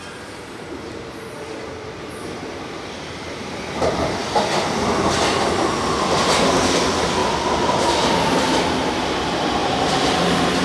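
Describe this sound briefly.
São Paulo Metro Line 3 electric train pulling in and slowing.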